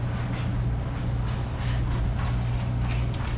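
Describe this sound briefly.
A steady low mechanical hum with scattered light clicks and knocks.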